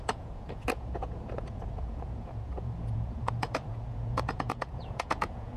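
Claw hammer striking a screwdriver driven into the plastic lid of a lead-acid car battery, cracking the welded top off: sharp strikes in quick clusters of three or four, with short pauses between.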